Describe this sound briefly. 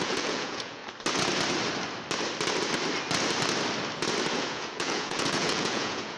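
Aerial fireworks display heard through a phone's microphone: shells bursting in quick succession.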